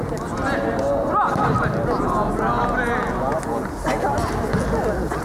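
Voices calling out across an outdoor football pitch during play, with a loud call and a sharp knock about a second in.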